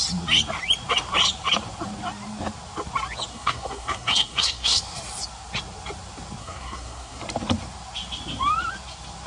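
Baby monkey crying in a run of short, high-pitched squeals, then a single rising whimper near the end: the cries of an infant begging to nurse and being refused.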